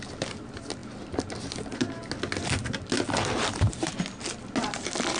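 Clear plastic shrink wrap crinkling and tearing as fingers pull it off a Pokémon trading card tin. It is a run of small crackles that grows denser and louder about halfway through.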